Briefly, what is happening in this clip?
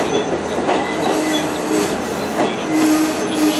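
LIRR EMD DE30AC diesel locomotive's Nathan K5LL five-chime air horn blowing a long, long, short, long sequence on approach.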